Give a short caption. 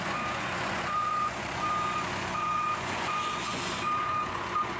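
1991 Case 590 Construction King backhoe.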